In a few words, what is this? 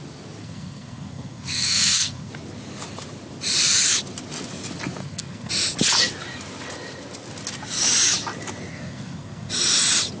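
snake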